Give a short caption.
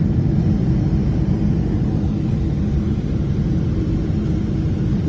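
Steady cabin noise of a four-engine Boeing 747 after takeoff, heard from a window seat over the wing: a loud, even, low rush of engine and airflow noise.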